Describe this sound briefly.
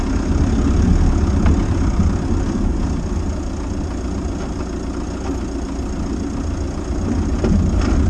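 Dacia Duster driving slowly off-road.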